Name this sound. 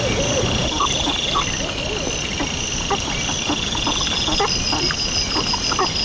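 insects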